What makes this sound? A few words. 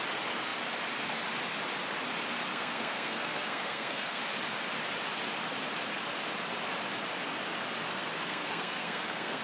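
water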